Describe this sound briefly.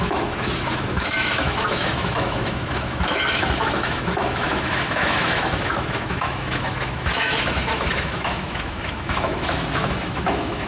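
Automatic bottle filling and capping line running, with a busy mechanical clatter.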